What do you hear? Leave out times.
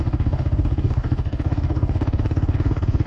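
Kawasaki KLR650's single-cylinder four-stroke engine running as the motorcycle rides a dirt trail.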